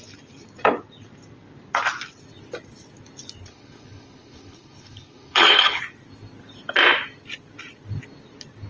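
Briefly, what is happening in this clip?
A table knife scraping spread across a flattened slice of bread on a plate, in a few separate strokes.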